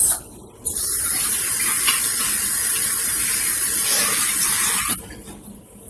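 Kitchen sink faucet running in a steady stream for about four seconds, turned on about half a second in and shut off abruptly. A brief sharp noise comes just before the water starts.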